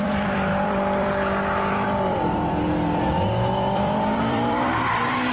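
Mk2 Ford Escort drift car's engine revving hard while it slides sideways, its pitch dipping about halfway through and then climbing again, with tyres squealing.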